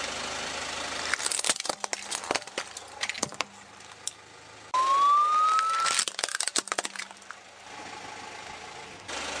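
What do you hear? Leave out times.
Car engine running as the car rolls over plastic toys, with bursts of cracking and crunching as each toy breaks under the tyre, several times over.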